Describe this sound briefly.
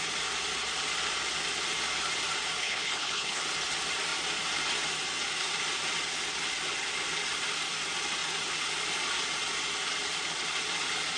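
A180 corn-cracking mill, driven by a 2.2 kW electric motor, running steadily under load while its grinding plates crack corn kernels: an even, continuous grinding noise with a faint steady whine.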